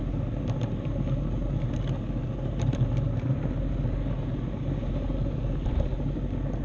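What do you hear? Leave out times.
HO scale model train running along the track under the camera: a steady motor hum and wheel rumble, with occasional short clicks.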